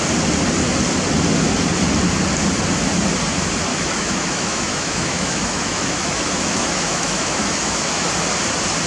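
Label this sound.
rain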